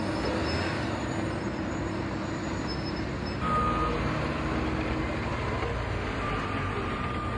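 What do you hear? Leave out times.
JCB backhoe loader's diesel engine running steadily as it works.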